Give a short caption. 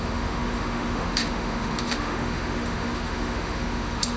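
Steady mechanical hum, like a fan running, under a few light metallic clicks and clinks as bolts are fitted by hand into a brake divider valve block and its steel bracket.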